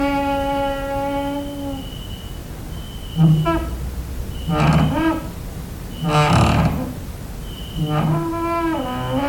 cricket outside, exercising creaking with wooden doors inside
Maribor, Slovenia, August 2012